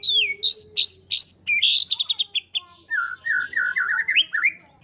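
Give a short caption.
White-rumped shama (murai batu) singing at length: fast runs of quickly repeated notes.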